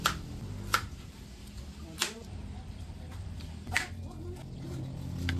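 Chef's knife cutting okra and a tomato on a bamboo cutting board: the blade knocks sharply against the board five times at uneven intervals.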